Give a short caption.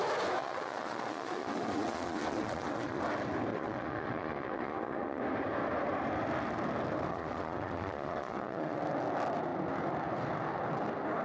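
Lockheed Martin F-22 Raptor jet fighter flying a display pass and banked turn, its twin Pratt & Whitney F119 turbofans making a loud, steady rush of jet noise.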